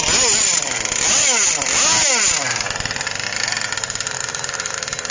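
Small engine of a model powerboat revved up and down in several quick blips, then settling to a steady, quieter running note about two and a half seconds in.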